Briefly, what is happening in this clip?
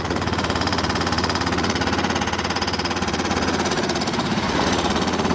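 Hydraulic breaker on a John Deere backhoe rapidly hammering concrete pavement, a steady fast pounding over the backhoe's diesel engine.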